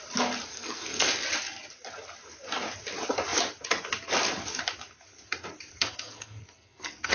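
Plastic bags and a snack wrapper crinkling and rustling as they are handled, in irregular bursts, with a louder burst near the end.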